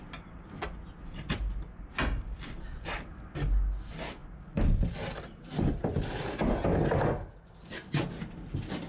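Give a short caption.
Hammer striking wooden boards and framing.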